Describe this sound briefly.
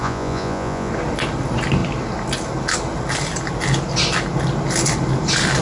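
A person chewing and crunching small fried fish eaten by hand.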